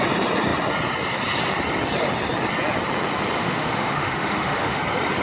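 Navy LCAC hovercraft's gas turbine engines and ducted propellers running as it drives up the beach: a loud, steady roar with a thin high whine over it.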